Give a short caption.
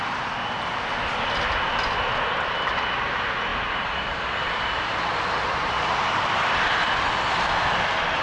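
Boeing 777-200ER's twin GE90 turbofans running at taxi power.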